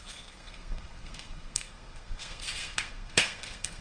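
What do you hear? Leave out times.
Household scissors snipping through chicken wire: irregular sharp clicks as the blades snap through the wire strands.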